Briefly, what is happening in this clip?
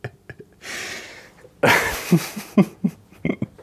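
A man's wordless reactions: a breathy exhale.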